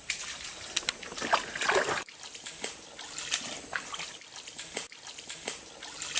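Rainforest insects keep up a steady high-pitched whine, with a faint chirp repeating about every two-thirds of a second. Scattered clicks and rustles come through, loudest about one to two seconds in.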